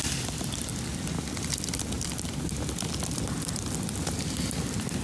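Wood fire burning in the firebox of a mud updraft kiln, crackling with scattered sharp pops over a low steady rumble, the fire drawing well under the kiln's updraft.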